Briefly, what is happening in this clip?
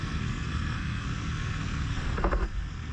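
Motorcycle engines running at low speed in a close column of bikes, heard from one of the bikes: a steady low rumble.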